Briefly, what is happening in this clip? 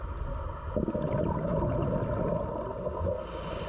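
Scuba diver breathing through a regulator underwater.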